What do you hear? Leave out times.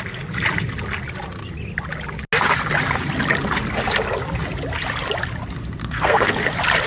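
Water sloshing and splashing around a person's legs as he wades through shallow water, in an irregular run of strides.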